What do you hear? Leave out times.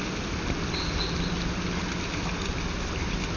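Steady, loud wind-and-water rumble on a phone microphone.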